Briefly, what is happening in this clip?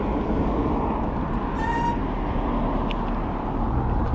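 Wind rumbling on the microphone of a camera riding along a road, with tyre and road noise.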